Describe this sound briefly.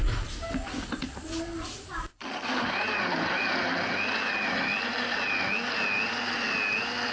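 Philips electric blender puréeing green plantain slices in water.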